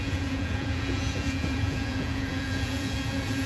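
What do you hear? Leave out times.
Loaded coal cars of a CSX freight train rolling past: a steady, loud rumble of steel wheels on rail.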